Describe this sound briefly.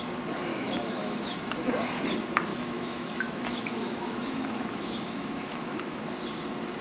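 Outdoor insects chirping steadily, with a few faint clicks along the way.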